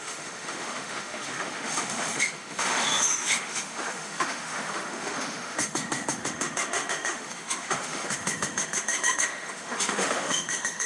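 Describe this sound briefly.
Hydraulic breaker on an excavator hammering reinforced concrete, a fast, even train of blows.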